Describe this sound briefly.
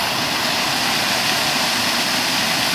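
Steady rush of a small stone waterfall splashing into a pond.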